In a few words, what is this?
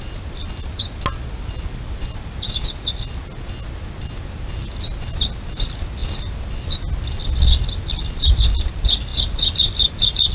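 bird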